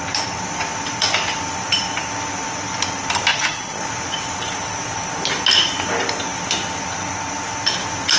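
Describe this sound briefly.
Irregular metallic clicks and clinks of a wrench working the flange nuts as the bolts around a pump's rubber expansion joint are tightened. A steady machine hum with a thin high tone runs underneath.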